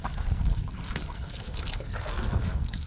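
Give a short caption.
Muddy floodwater splashing and swirling as a hand works at a blocked roadside drain, over a steady rumble of wind on the microphone.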